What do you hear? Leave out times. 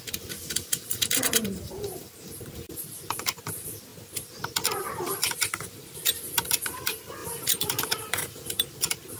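Scattered light clicks and metallic ticks from fitting a chainsaw's guide bar and chain by hand: the plastic side cover seated over the bar studs, and a screwdriver turning the chain-tension screw.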